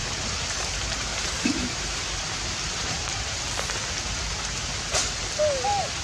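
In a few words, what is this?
ambient noise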